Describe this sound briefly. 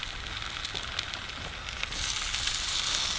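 Breaded grayling frying on a cast iron griddle.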